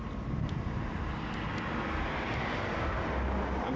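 A vehicle passing on the street: its tyre and engine noise swells through the middle and fades again, over a low wind rumble on the microphone.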